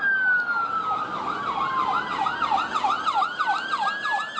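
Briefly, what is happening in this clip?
Sirens of two fire engines responding.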